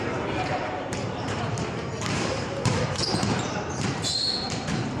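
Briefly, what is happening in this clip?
Basketballs being dribbled on a hardwood gym floor, repeated bounces echoing in a large hall, with voices in the background.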